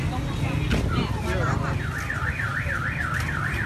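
A vehicle anti-theft alarm warbling: a tone sweeping up and down about three times a second, starting about two seconds in, over steady low background noise.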